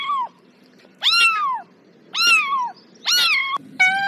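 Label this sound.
kitten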